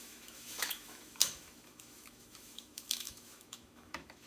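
Snow crab legs cracked and picked apart by hand: a few sharp shell snaps, the loudest about one and a half seconds in, with softer crunching between.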